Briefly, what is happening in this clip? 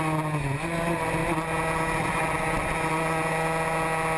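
Racing motorcycle engine heard from on board, running hard at high revs. Its pitch climbs and drops repeatedly with throttle and gear changes.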